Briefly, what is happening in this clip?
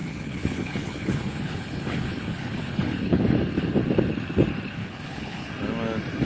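Gusty wind buffeting the microphone, swelling and falling in uneven surges, with a faint steady high whine underneath.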